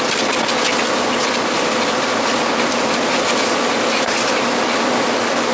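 Small wooden squares being set by hand onto a board, a few light clicks of wood on wood, one sharper click about two-thirds of the way through, over a steady low hum.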